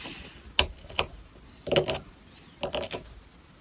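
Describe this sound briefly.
Skew chisel paring an avocado seed.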